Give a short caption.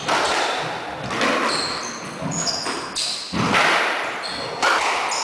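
Squash rally.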